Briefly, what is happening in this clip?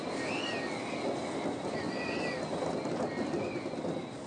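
Chichibu Railway 1000 series electric train, a former JNR 101 series, running at speed heard from the front cab: a steady rumble of wheels on the rails with a wavering high-pitched whine above it.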